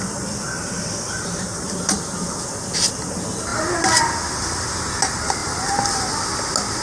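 A few sharp metal clinks, about five spread over several seconds, as a metal ladle knocks against an aluminium pressure cooker and a steel bowl while boiled sweet potato pieces are lifted out of their cooking water. A faint steady high hiss lies underneath.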